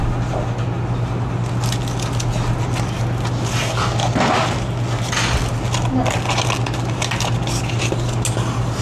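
Kitchen handling sounds: light clicks and knocks of utensils and packaging on the counter over a steady low hum, with one louder short sound about four and a half seconds in.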